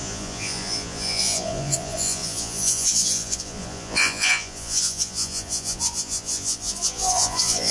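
Whole dried coriander seeds crushed between the fingers and sprinkled onto mashed potato: faint crackling and rustling with many small scattered clicks.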